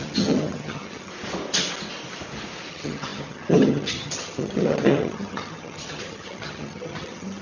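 Irregular rustles and light knocks of leafy stems and foliage being handled and pushed into a floral arrangement on a table.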